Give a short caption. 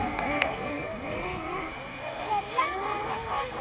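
Several 1/8-scale off-road RC buggies' nitro engines racing, high-pitched and overlapping, each one revving up and falling away again and again.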